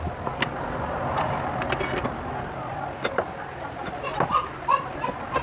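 Leather strips and a utility knife being handled on a cutting mat: light scrapes and small taps, with two sharper clicks about a second apart in the middle.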